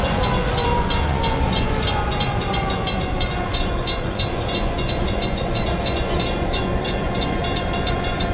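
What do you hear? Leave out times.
EMD GP9 diesel-electric locomotive's 567 two-stroke engine running as it pulls tank cars.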